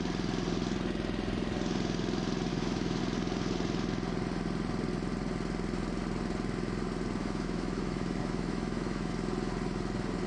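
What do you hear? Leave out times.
Articulated mini tractor's engine running steadily at a constant low road speed, heard close up from the driver's seat.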